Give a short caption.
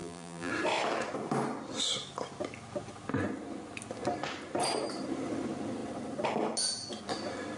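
Small metal clicks and clinks as a picked padlock is taken apart: circlip pliers working the retaining clip off the back of the plug.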